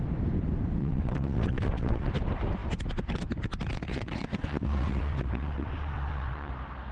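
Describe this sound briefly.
Car driving on a wet road, heard from inside.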